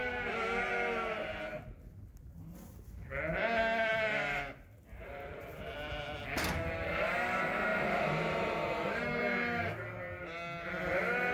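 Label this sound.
lamb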